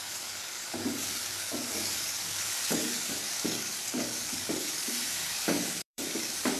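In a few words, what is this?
frying pan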